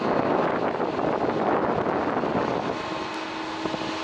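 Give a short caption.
Airliner jet engines across the airfield.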